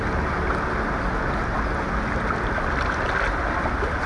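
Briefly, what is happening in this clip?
Steady rushing of a fast river, with low wind rumble on the microphone and a few faint ticks.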